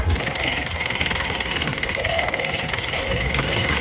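Bicycle on 32c tyres rolling over a cracked concrete path, a quiet steady low rumble. A faint thin whistling tone comes twice in the middle.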